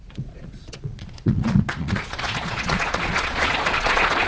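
Audience applauding, starting a little under halfway in and growing louder.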